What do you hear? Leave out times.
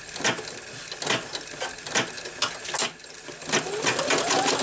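Brother NV2600 computerised embroidery machine stitching: first a series of separate clicks.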